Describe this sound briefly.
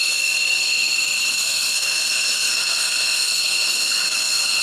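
F-16 fighter jet's turbofan engine idling on the ground before taxi: a steady, loud whine with several shrill high tones over a rushing noise.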